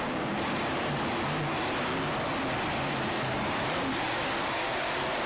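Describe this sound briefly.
A monster truck's engine running loud across the arena floor, its low note shifting with the throttle, buried in a steady, unbroken wall of stadium noise as picked up by a phone microphone.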